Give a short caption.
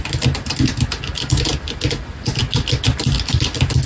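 Fast, continuous typing on a Ferris Sweep 34-key split keyboard, at about 77 words per minute.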